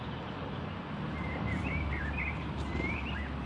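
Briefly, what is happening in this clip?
Small songbirds chirping in short, quick notes.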